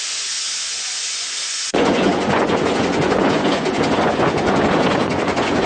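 Steam hissing from a two-foot-gauge 0-4-4 Forney tank steam locomotive, a steady high hiss. About one and a half seconds in it turns suddenly much louder: a rough, full steam hiss with a fast rattle.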